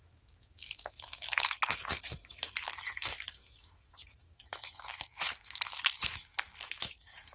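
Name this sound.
slime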